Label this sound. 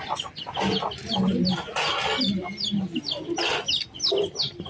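chicken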